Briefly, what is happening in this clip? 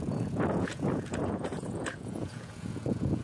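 Road traffic going past, a steady hiss of tyres and engines.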